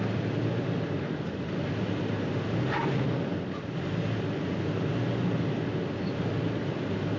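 Toyota Tacoma driving off-road: a steady low engine and road rumble, with a brief high-pitched squeak about three seconds in.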